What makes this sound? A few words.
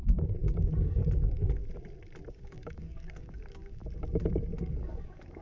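underwater noise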